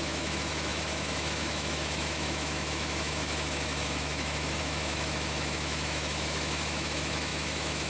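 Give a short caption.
Band sawmill running steadily while its blade cuts lengthwise through a large trembesi (rain tree) log: a constant loud machine hum with a steady low drone.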